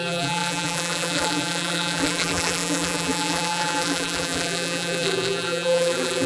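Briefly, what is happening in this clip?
Two-stroke gas-powered concrete cut-off saw running at high speed while cutting through a concrete slab.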